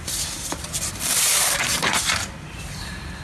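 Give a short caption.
Plastic casing of an HP LaserJet M203dn laser printer being handled and pried apart.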